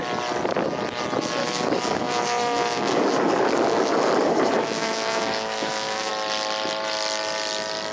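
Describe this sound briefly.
Radio-controlled scale model NDN Firecracker flying past, its engine and propeller droning steadily.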